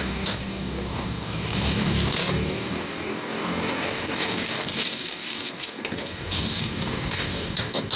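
Metal spoon stirring and tossing shrimp in a stainless steel mixing bowl, clinking against the bowl's sides in scattered knocks.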